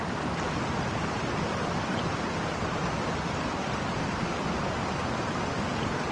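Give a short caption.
Shallow rocky mountain stream running over stones and small cascades: a steady sound of flowing water.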